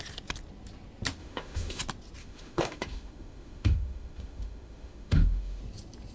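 Trading cards in rigid plastic top-loaders being handled and set down on a table: scattered clicks and taps, with a heavier thump about five seconds in.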